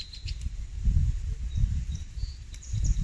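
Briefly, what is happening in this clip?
Birds calling.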